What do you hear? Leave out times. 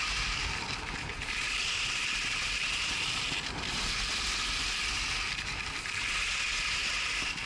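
Skis running down a groomed piste.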